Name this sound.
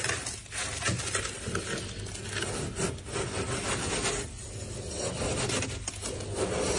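frost scraping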